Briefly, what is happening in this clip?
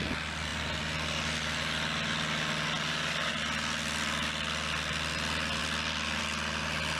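Massey Ferguson farm tractor's engine running under load at a steady pitch as it drags a weighted pulling sled slowly down the track.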